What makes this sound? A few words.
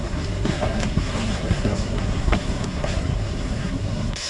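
footsteps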